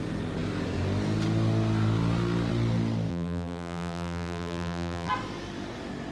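Motor scooters riding past, one engine swelling in pitch and loudness and then falling away between about a half and three seconds in. A horn beeps at the very start and gives one short toot near the end.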